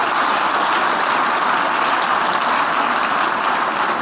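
Audience applause, a steady even clatter of many hands clapping.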